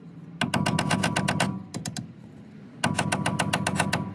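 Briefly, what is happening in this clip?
A hammer tapping a T55 Torx bit into the head of a brake caliper bolt, metal on metal.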